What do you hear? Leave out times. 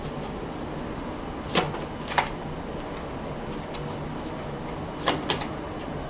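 Scattered sharp clicks and taps from a deck of cards being handled, about seven of them and some in quick pairs, over a steady low hum.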